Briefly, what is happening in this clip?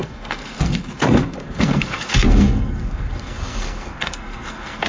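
Firewood logs being lifted from a plastic cart and loaded into the firebox of an outdoor wood boiler.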